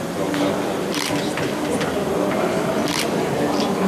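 Two camera shutter clicks, about a second in and again about two seconds later, as photos are taken of the award being presented. A low murmur of voices runs underneath.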